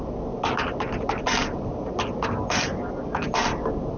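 Typing on a computer keyboard: about a dozen unevenly spaced key clicks as a file name is typed.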